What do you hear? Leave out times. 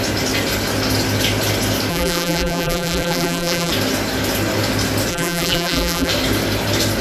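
Aquarium sponge filter bubbling: a steady stream of fine bubbling and crackling from air rising through the water, over a steady low hum.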